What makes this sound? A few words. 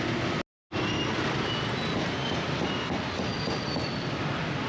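market ambience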